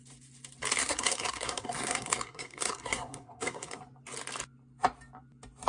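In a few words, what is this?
food preparation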